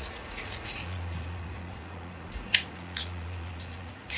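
Box cutter slitting and scraping the plastic shrink-wrap on a card deck box: a few sharp clicks and crackles of plastic film over a steady low hum.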